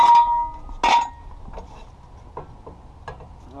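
Steel jack stand clanking as it is pulled from under the car and handled. There are two loud clanks with a ringing metallic note, one at the start and one about a second in, followed by a few light clicks.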